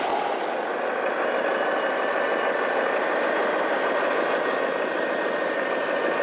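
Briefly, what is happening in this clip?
Radio-controlled scale model trucks, a MAZ-537 8x8 and a Globe Liner tractor, driving with a steady diesel-like engine sound, most likely from their onboard sound units.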